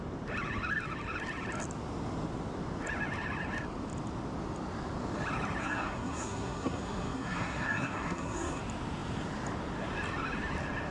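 A spinning reel wound in short spells while a hooked fish is brought in, each spell a brief whirr from the reel, over the steady rumble of surf and wind on the microphone.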